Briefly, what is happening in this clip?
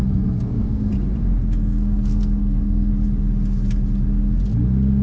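Porsche 991.2 911 GT3 Touring's naturally aspirated flat-six cruising at steady revs over a low road and tyre rumble.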